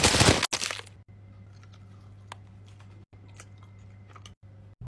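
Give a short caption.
Close-miked crunching of hard candy being bitten and chewed.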